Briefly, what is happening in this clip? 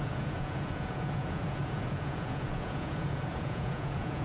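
Steady machine noise: a low drone with a faint thin whine above it, unchanging in level.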